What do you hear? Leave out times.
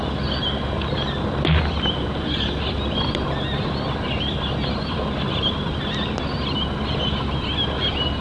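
Open-air ambience full of small birds chirping steadily, with a faint low hum coming and going.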